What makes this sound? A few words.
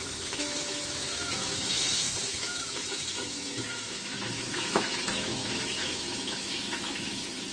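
frying onions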